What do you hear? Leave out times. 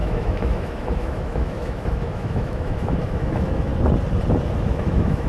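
Onewheel electric board rolling along a paved trail, with heavy wind rumble on the microphone and a faint steady whine underneath.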